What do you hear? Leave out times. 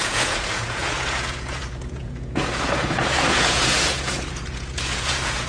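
Tissue paper and bubble wrap crinkling and rustling as small wrapped items are unpacked by hand, in irregular bursts with short pauses between them.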